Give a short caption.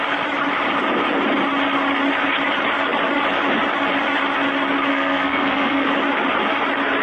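Steady hiss of an open space-to-ground radio channel.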